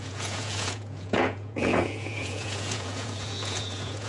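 Plastic packaging rustling and crinkling as it is handled, with two short, sharp, louder crackles between one and two seconds in.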